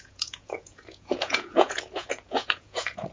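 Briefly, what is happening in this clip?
Close-miked eating sounds: biting into and chewing strawberry fresh-cream cake and green grapes, a dense run of wet mouth clicks and crunches.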